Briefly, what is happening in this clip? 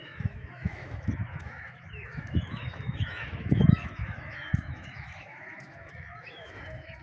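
Outdoor ambience of many birds calling and chirping.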